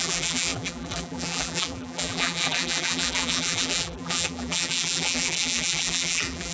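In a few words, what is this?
sanding block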